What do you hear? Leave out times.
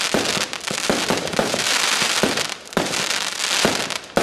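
Klasek Emperor fireworks cake (130 shots, 20 mm calibre) firing a continuous barrage.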